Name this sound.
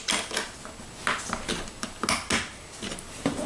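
Lego bricks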